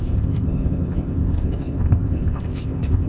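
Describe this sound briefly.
Eating sounds inside a car: chewing, with small clicks and rustles from a plastic fork and foil takeout container, over a steady low hum.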